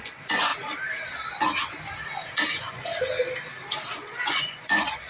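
Metal spatula clanking and scraping against a stainless steel wok as chicken pieces are stirred, about six sharp strikes at uneven intervals, over a low sizzle of frying.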